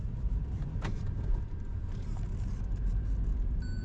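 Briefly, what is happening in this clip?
Swaraj 733 FE tractor's three-cylinder diesel engine running steadily as the tractor drives along the road.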